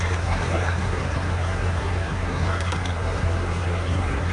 Tua - 2, Portugal - Tua no Inverno-2, Portugal
Tua, Portugal Mapa Sonoro do Rio Douro Douro River Sound Map
17 February 2014, ~11:00